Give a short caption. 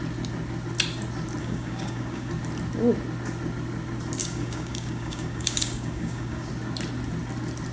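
Snow crab leg shells cracking and snapping as they are broken open, heard as scattered sharp clicks.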